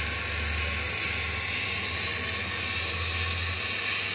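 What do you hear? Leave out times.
Metal lathe running with its electric motor humming, over steady high mechanical hiss.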